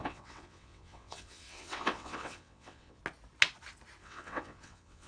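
Paper pamphlet being handled: rustling as the stiff folded paper is flipped over and opened, with a series of short sharp clicks and taps, the loudest a little after three and a half seconds in.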